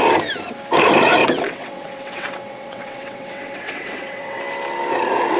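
Small electric motors and gearboxes of radio-controlled rock crawlers whirring in bursts as they crawl over rocks. The whirring is loud at the start and again briefly about a second in, quieter with a faint steady whine through the middle, and louder again near the end.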